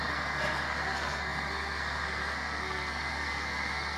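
Grapple truck's engine running steadily with a constant low hum while it drives the hydraulic grapple boom.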